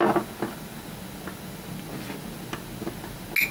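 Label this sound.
multimeter beeper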